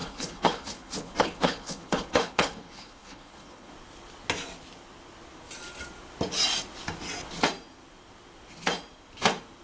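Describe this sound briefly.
Kitchen knife shredding cabbage on a plastic cutting board: rapid, even knocks of the blade on the board in three long runs with short pauses between.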